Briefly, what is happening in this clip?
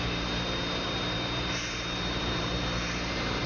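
Electric spindle of a 5-axis CNC router running steadily while its engraving bit carves a curved workpiece: a constant high whine over a steady low machine hum.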